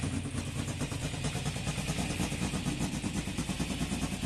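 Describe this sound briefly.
Turbocharged air-cooled VW flat-four racing engine running on methanol, on its first start-up under new Fueltech FT600 engine management.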